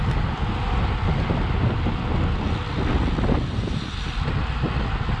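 Loud, steady wind buffeting an action camera's microphone on a road bike riding at speed in a bunch of cyclists.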